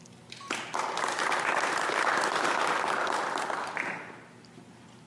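Audience applauding for about three and a half seconds, starting about half a second in and dying away about four seconds in. One pair of hands near the microphone claps loudest, about four claps a second.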